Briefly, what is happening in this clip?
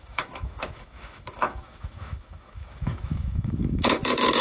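Metal hand tools and bolts clinking and knocking under a car as a socket ratchet is worked on the lower suspension arm's mounting bolts: scattered sharp clicks.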